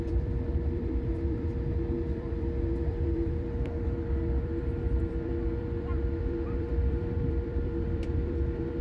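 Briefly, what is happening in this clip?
Jet airliner cabin noise while taxiing, heard from inside the cabin: a steady engine hum with a few held tones over a low rumble.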